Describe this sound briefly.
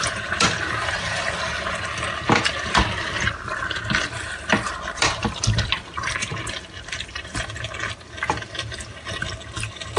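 Stainless steel pot of green beans and potatoes cooking with a steady watery bubbling hiss.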